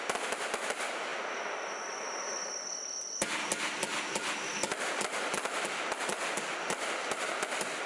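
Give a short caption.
Lesli Signature Show 216-shot, 25 mm compound firework battery firing: a dense, rapid stream of launches and bursting bangs with crackle.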